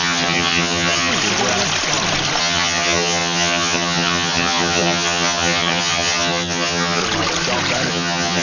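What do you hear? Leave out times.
Steady, unbroken rushing of running water, even throughout.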